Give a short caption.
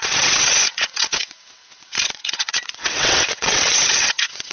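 Hand hacksaw cutting through a metal tripod bar held in a bench vice: quick, rhythmic rasping strokes in several stretches, broken by short pauses.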